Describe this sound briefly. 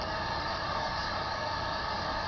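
Sound sample of a hard drive with a bad motor IC.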